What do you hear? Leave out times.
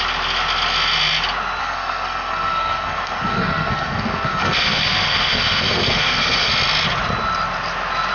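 Wheel loader running under load as its hydraulic tree spade lifts a large tree's root ball out of the ground.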